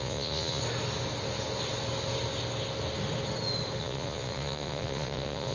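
Steady droning hum and hiss with a faint constant whine, unchanging throughout, with no distinct clicks or knocks.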